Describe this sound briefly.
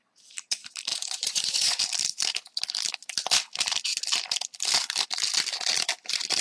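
Foil wrapper of a Rookie Anthology hockey card pack crinkling and tearing as it is opened by hand.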